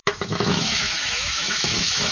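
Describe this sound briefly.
Water pouring and splashing steadily.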